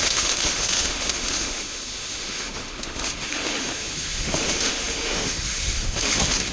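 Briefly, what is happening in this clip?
Mountain bike descending a dirt and rocky trail: tyres running over dirt and loose gravel, with frequent rattles and knocks from the bike over bumps, and wind buffeting the microphone.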